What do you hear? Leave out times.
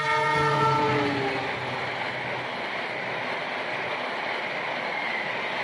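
Argo Semeru express train at speed, its diesel locomotive (usually a CC206 on this train) approaching with a low steady engine drone.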